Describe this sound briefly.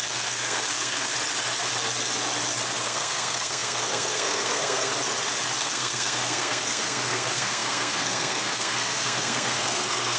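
Prewar Lionel O gauge tinplate trains running: gear-driven electric motors whirring and metal wheels clattering over three-rail track, with a steady low hum throughout.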